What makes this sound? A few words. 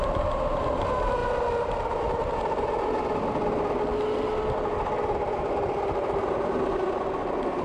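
electric motorcycle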